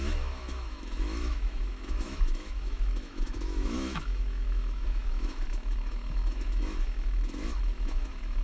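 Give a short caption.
Dirt bike engine revving up and down again and again as the throttle is opened and closed, with short rattles and knocks from the bike over the rough trail and a heavy low rumble of wind on the microphone.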